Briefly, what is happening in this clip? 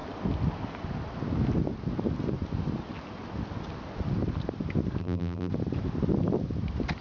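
Wind buffeting the microphone of a handheld camera, a rumbling noise that swells and drops unevenly in gusts.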